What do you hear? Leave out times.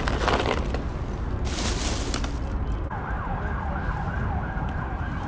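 Dry cat kibble scooped and poured, two short rattling rushes, the first the loudest.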